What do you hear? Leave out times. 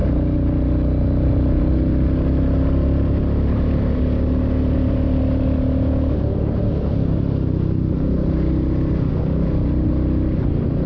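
Royal Enfield Classic 350's single-cylinder engine running under way at about 35,000 km, its pitch rising and falling with the throttle.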